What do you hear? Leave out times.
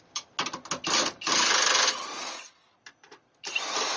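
Cordless impact wrench hammering in about eight short bursts.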